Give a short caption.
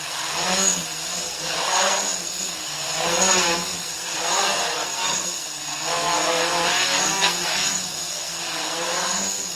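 Quadcopter's four brushless motors (MS2208) and 8-inch props running in hover with the battery running low.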